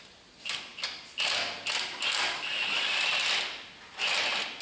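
Hand tools working on the steel pin hardware of a loader bucket's roll-out cylinder: a run of sharp metal clicks and scrapes, then about a second of fast, even clicking near the middle, and two more loud metal knocks near the end.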